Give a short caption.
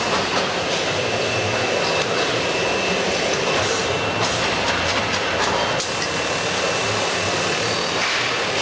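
Machinery of a seedling-tray seeding line running steadily: a continuous mechanical din with a thin high whine that drops out and returns, a low hum underneath, and scattered clanks and knocks.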